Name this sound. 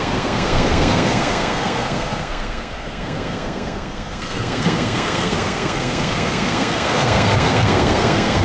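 ocean waves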